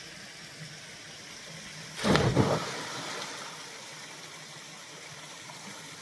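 A person jumping into a rock pool: one loud splash about two seconds in, with the water washing on for a moment afterwards.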